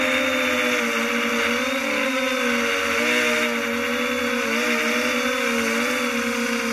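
Multirotor drone's electric motors and propellers buzzing steadily, heard close up from the camera on the drone. The hum is made of several close pitches that drift up and down a little as the rotor speeds adjust.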